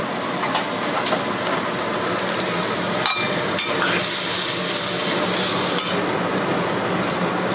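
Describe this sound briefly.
Pork and potato chunks sizzling in a frying pan as they are stir-fried, with a spatula scraping and clicking against the pan now and then.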